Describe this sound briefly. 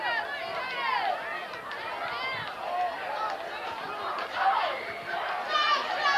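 Football spectators cheering and yelling, many voices at once.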